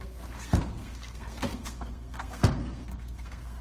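Third-row seatbacks of a 2017 Toyota Highlander released by their pull levers and folding down onto the cargo floor. A thump comes just under a second in, then a lighter knock, then the loudest thump near three seconds in as a seatback lands.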